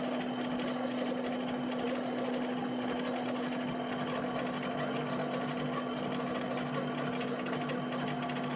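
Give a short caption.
HP 7585B pen plotter running, its motors whirring steadily as it moves the pen about plotting dots, over a constant low hum.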